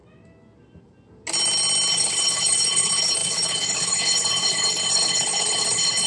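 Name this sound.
alarm clock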